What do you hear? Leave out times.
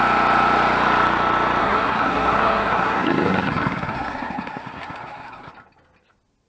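Duromax MX4500 generator's single-cylinder engine running on propane under load from a pancake air compressor, with a low, fast chugging from the compressor pump.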